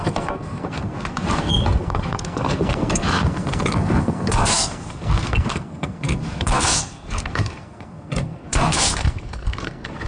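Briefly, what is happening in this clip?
Pneumatic nail gun firing nails through skirting board into the wall frame.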